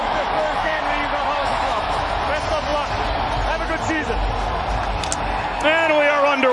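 Hockey arena crowd noise: a dense wash of many voices cheering and chattering. Near the end a single commentator's voice comes up over it, along with a few sharp knocks.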